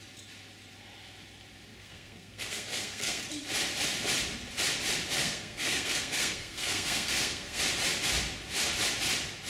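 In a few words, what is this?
performers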